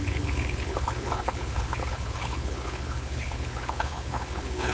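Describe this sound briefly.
A steady low hum throughout, with faint, scattered small clicks and rustles from gloved hands handling a silicone resin mold and its tools.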